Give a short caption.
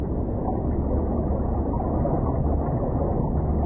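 Steady, muffled underwater rumble with a low hum beneath it, heard through a submerged camera's waterproof housing.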